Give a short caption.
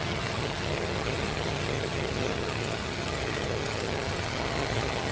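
Engine and machinery of a Unimog-mounted MULAG tunnel washer running steadily with a low, even drone.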